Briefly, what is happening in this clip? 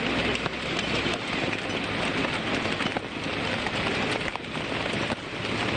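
Torrential rain driven by strong wind, a dense steady hiss with scattered sharper hits.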